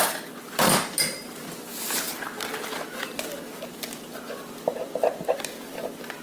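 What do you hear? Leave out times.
Plastic soapmaking cup and utensils handled and set down on a tabletop.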